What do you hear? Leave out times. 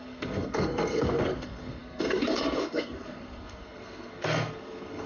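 A kitchen pan drawer is pulled open and pots and lids are rummaged and clattered as a stainless steel pot with its lid is taken out.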